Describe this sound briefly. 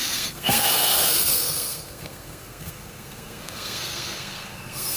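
A man's breathing close to the microphone: several noisy breaths in and out.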